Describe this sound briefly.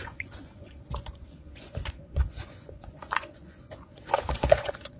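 Hands squeezing and breaking soaked, crumbly red blocks in a bucket of water: wet squelching and crumbling with sloshing and dripping.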